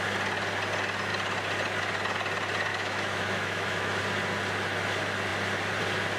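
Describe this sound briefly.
Truck-mounted borewell drilling rig running steadily while drilling, a deep engine hum under a loud rushing hiss as water and rock cuttings are blown up out of the bore.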